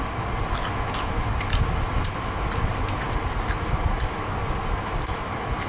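Fried pomfret being chewed and crunched, with a dozen or so irregular sharp crisp clicks as fried fish bone and fin are bitten.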